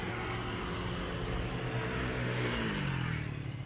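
A motor vehicle's engine running close by; its note falls in pitch and fades about three seconds in, as a vehicle does when it drives past.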